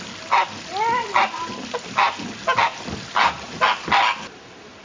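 Large green macaws squawking: a run of about ten loud, harsh calls, one every half second or so, cutting off suddenly near the end.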